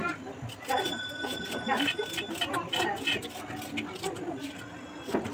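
Indistinct voices talking in the background, with short light clicks and knocks of kitchen work.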